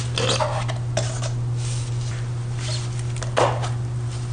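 Rear shock absorber parts handled by hand: faint rustles and light clicks, then one sharp click about three and a half seconds in, over a steady low hum.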